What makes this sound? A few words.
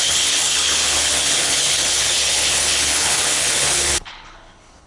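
drill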